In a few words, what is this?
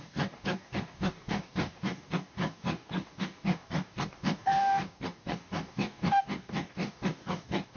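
steam locomotive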